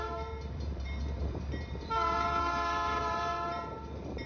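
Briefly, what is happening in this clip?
Cars passing a grade crossing while the crossing bell rings.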